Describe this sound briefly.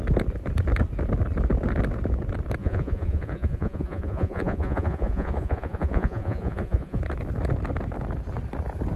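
Wind buffeting the microphone of a moving car, over the low rumble of the car and its tyres on hard beach sand.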